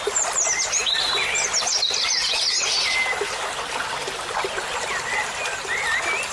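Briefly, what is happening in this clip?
Birds chirping and calling in short scattered bursts of high chirps over a steady hiss of trickling water.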